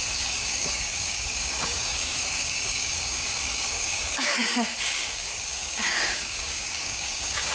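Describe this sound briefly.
Steady chirring of a night insect chorus, crickets or similar.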